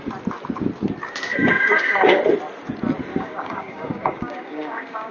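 Indistinct voices of people talking. About a second in comes a brief held high-pitched call lasting about a second.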